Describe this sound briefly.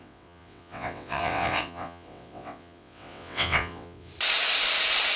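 Abrasive cloth sanding a steel bar spinning in a lathe, a loud steady rasping.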